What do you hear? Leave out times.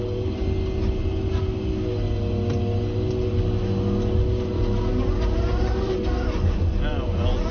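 Diesel engine of a Timberjack 608B feller buncher running steadily under working load, heard from inside its cab, with a deep rumble and a steady drone.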